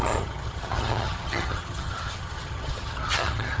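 Light metallic clinks and knocks, a few scattered ones, as a bare motorcycle frame is handled and jacked up on a lift table, over a steady low hum.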